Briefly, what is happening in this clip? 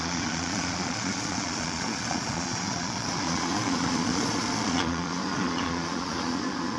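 Diesel engines of hydraulic crawler excavators running at work: a steady machine drone with a constant low hum.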